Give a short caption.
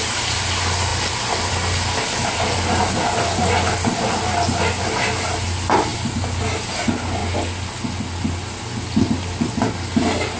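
Sliced onions frying in hot oil in an aluminium pot, a steady sizzle, while a steel ladle stirs them and scrapes against the pot.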